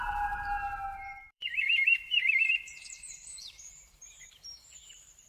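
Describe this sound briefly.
Wolf howling.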